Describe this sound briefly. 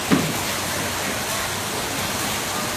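Steady machine noise of a brewery's bottle packaging line.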